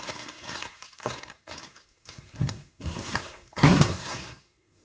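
Packaging being handled: a cardboard box and plastic wrapping crinkle and rustle, with a few soft knocks as boxes are moved and set down.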